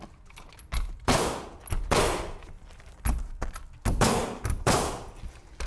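Pneumatic roofing nailer firing nails through an asphalt shingle: a series of sharp shots about one a second, each with a brief hiss after it.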